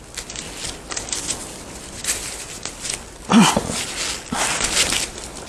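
Leaves and vine stems of trellised Korean squash rustling, with small snaps and tearing sounds, as gloved hands work through the plants. A brief louder pitched squeak comes about three and a half seconds in.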